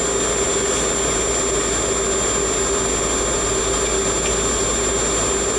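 Ozone generator running with a steady hum and hiss.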